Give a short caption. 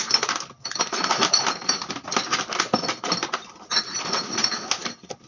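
Empty plastic bottles clattering and crackling as they are pulled from a pile and tossed aside, an irregular run of light clicks and knocks.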